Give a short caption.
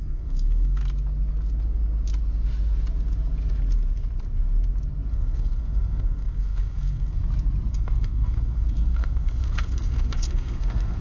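Car cabin noise while driving slowly over a rough dirt road: a steady low rumble from the engine and tyres, with many small clicks and rattles throughout.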